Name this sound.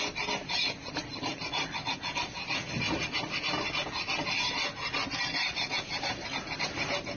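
scraping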